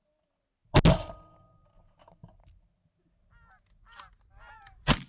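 Two shotgun shots about four seconds apart, the first about a second in and the second near the end, with geese honking between and after them as the flock flares.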